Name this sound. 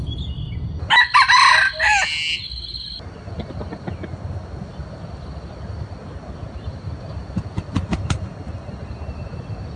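rooster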